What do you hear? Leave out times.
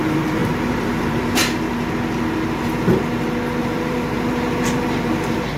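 The engine of a small truck-mounted hydraulic crane revs up to drive the crane while it hoists a truck engine on a chain.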